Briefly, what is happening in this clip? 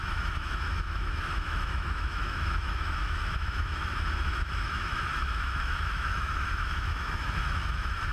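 Steady rumble and rush of wind and road noise from a camera mounted on a vehicle driving along at a constant speed.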